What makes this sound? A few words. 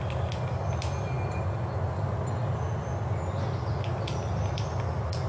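barbet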